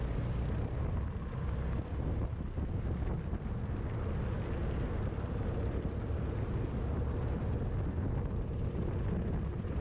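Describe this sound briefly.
Race kart engine running at speed under steady throttle, heard from the kart itself with heavy wind rumble on the onboard microphone.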